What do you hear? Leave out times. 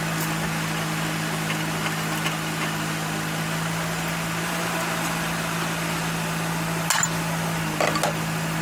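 Metal tools and parts clinking in a diesel engine bay as hands work around the turbo: a few sharp clinks, spaced out.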